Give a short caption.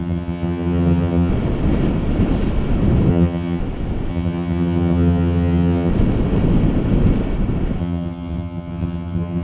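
Wind buffeting the microphone of a camera carried through the air on a tandem paraglider in flight.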